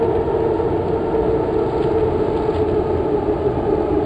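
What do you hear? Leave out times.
Steady rushing wind and tyre noise of a bicycle riding at speed.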